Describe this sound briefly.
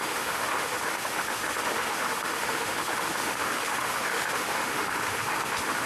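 A pan of chicken and papaya soup at a steady rolling boil, bubbling with many small pops.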